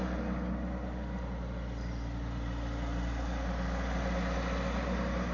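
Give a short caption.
Bobcat E10 mini excavator's diesel engine running steadily while the boom and bucket are worked.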